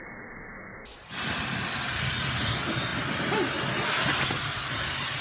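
Dyson hair dryer blowing: a loud, even rush of air that starts abruptly about a second in and cuts off near the end, followed by a few quick knocks.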